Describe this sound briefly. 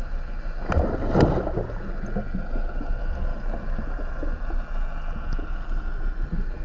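Underwater ambience from a camera held just below the sea surface.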